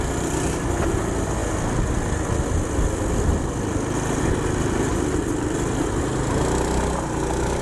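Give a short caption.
Go-kart's small gas engine, driving through a torque converter, running steadily under way with its revs rising and falling as the kart speeds up and slows down.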